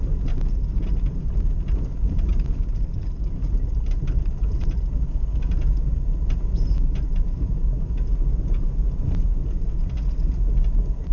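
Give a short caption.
Cabin noise of a Suzuki 4x4 driving slowly over a rough gravel track: a steady low engine and tyre rumble with frequent small clicks and rattles.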